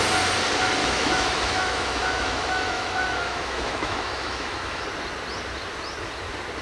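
Diesel train moving off and fading away, its engine rumble and running noise dying down steadily, with a thin steady whine that stops about halfway. Faint bird chirps come through near the end.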